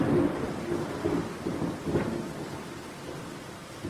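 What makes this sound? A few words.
thunderstorm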